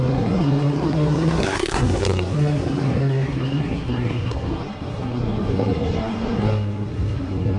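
Harley-Davidson Forty-Eight's 1200 cc air-cooled V-twin with a free-flow exhaust, running steadily at low speed, its note rising and falling a little. A brief rush of noise about one and a half seconds in.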